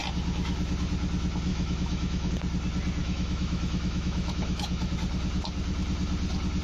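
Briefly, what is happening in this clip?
A steady low machine hum.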